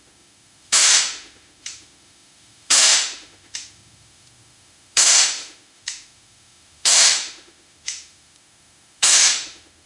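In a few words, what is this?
pellet pistol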